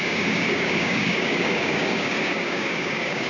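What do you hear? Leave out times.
Self-serve car-wash spray wand hissing steadily as it sprays pre-soak degreaser over a car's engine bay.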